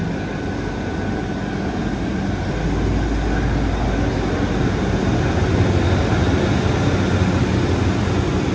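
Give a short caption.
Diesel multiple unit's underfloor engines running and revving up in steps as the train draws away from the platform.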